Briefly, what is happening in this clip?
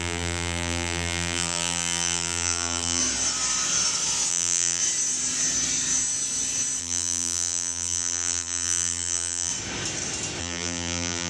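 Sliding table panel saw cutting lengthwise through a wood-grain board at a 45-degree blade tilt.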